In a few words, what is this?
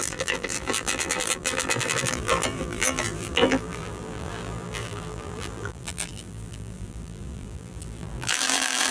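ratchet wrench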